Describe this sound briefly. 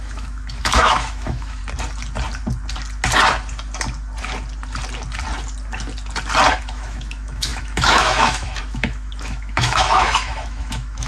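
Raw chicken wings being stirred with a spoon in a plastic bowl through a wet marinade of yogurt, lemon juice, olive oil and spices.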